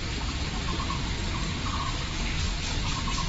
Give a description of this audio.
The frogs, Cicadas called, Aircraft, Binaural recordings